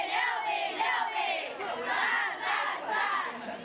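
A class of schoolchildren shouting a cheer together in unison, in short rhythmic phrases.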